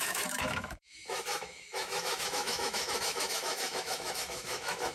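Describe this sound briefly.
A hand tool rasping against bamboo in rapid strokes.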